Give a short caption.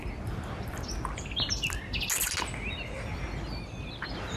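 Birds chirping and trilling in the background, with scattered small clicks and mouth noises from someone gnawing on chicken feet.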